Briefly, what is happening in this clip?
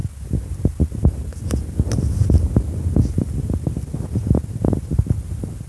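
Wind buffeting a phone's microphone: an uneven low rumble broken by many short, irregular thumps.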